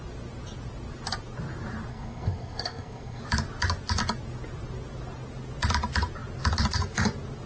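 Scattered sharp clicks or taps, mostly in quick clusters of a few, about three and a half, six and seven seconds in, over a faint low steady hum.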